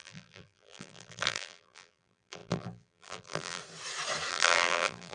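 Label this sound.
battery case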